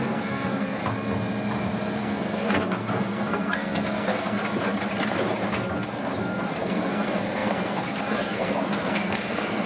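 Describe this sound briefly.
Volvo tracked excavator's diesel engine running steadily under load while its bucket breaks down a brick wall and rakes through the rubble. Bricks and debris crash, crunch and clatter throughout.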